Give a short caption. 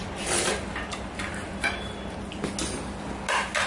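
Steel ladle stirring mutton curry in an aluminium pressure cooker, scraping and clinking irregularly against the pot's sides.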